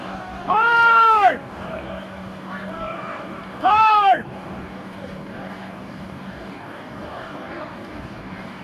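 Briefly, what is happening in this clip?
A person close to the microphone yells cheers to a racing swimmer.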